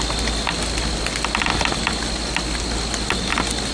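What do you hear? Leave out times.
Whitetail deer walking through dry fallen leaves: scattered sharp crackles and clicks.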